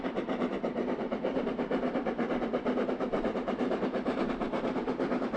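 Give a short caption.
Metre-gauge DR Class 99.23 2-10-2 tank steam locomotive No 99 234, working under steam with its train, chuffing and clattering over the track as it approaches, growing steadily louder throughout.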